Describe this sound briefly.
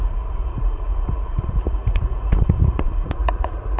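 Boeing 747-400's four Rolls-Royce RB211 turbofan engines at taxi power, heard from a distance as a steady whine over a low rumble.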